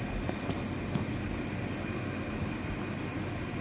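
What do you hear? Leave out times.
Steady road and engine noise of a car driving, heard inside the cabin.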